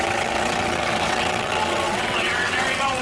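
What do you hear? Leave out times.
Several full-size pickup trucks' engines revving hard and unevenly, their pitch climbing and dropping again and again as they push against each other.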